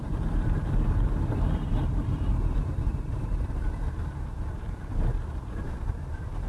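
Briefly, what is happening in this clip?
Steady low rumble of a car's engine and road noise heard from inside the cabin while driving.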